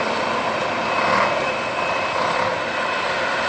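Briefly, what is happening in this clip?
Passenger train running away from the station with a steady rumble and rail noise.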